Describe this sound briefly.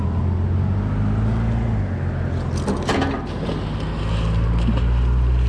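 Low, steady drone of vehicle engines on the bridge, its pitch shifting now and then.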